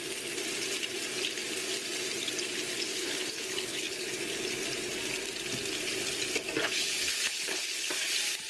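Chopped onion sizzling steadily as it fries in oil in a frying pan. A metal spatula scrapes and stirs it a few times near the end.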